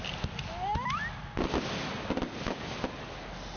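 Fireworks display: a string of aerial shell bursts, about seven sharp bangs and crackles over four seconds, with a brief rising whistle about a second in.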